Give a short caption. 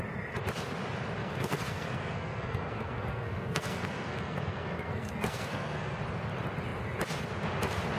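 Aerial fireworks shells bursting in quick succession: many overlapping booms make a continuous deep rumble.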